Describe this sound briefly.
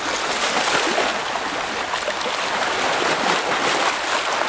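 A quiet steady hiss with a few faint light ticks.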